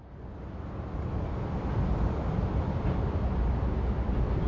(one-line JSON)
{"title": "光復路二段2巷, East Dist., Hsinchu City - next to the highway", "date": "2017-09-15 04:09:00", "description": "Early in the morning next to the highway, Zoom H2n MS+XY", "latitude": "24.79", "longitude": "121.01", "altitude": "61", "timezone": "Asia/Taipei"}